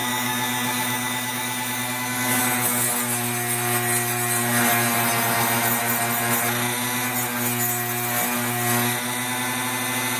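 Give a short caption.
Dremel rotary tool with a sandpaper wheel running, sanding excess hardened JB Weld epoxy from the inner edges of a plastic puzzle piece: a steady motor whine with rubbing from the wheel on the work.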